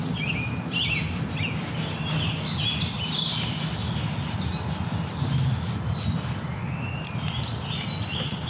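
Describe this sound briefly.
Songbirds chirping and singing on and off throughout, over a steady low hum. Scattered soft clicks and rustles come from goats pulling at and chewing a handful of weeds.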